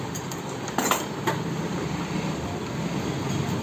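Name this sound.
machinery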